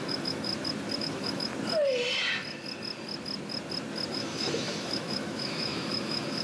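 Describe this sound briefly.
Crickets chirping in a fast, even pulse of short high chirps.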